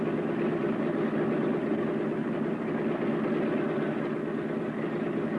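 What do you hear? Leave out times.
Boeing B-17's four Wright R-1820 Cyclone radial engines idling steadily with the throttles pulled back.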